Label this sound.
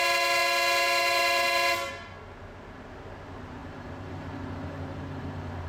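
train horn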